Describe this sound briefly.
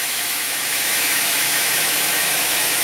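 Large vertical band saw running and ripping a log lengthwise: a steady machine drone under a hissing cut that grows louder and softer several times as the log is fed through.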